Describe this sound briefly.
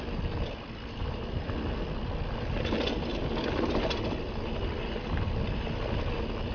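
Mountain bike rolling down a dirt singletrack: steady wind rumble on the microphone over the hiss of the tyres, with a few brief rattles from the bike over rough spots.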